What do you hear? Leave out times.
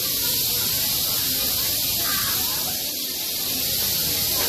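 Rattlesnakes rattling their tails, a steady high buzz that does not let up: the defensive warning of snakes disturbed by being handled.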